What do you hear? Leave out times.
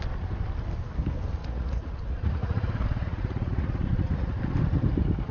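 Motorbike engine running while riding over a rough, rocky dirt track, with wind rumbling on the microphone.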